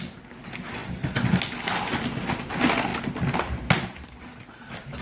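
Cardboard shipping box being torn open by hand: the cardboard flaps rustle and scrape, with a string of small clicks and one sharp crack about three and a half seconds in, the loudest sound.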